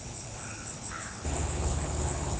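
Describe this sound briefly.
Rural outdoor ambience dominated by a steady, high-pitched pulsing insect chorus, with a low wind rumble.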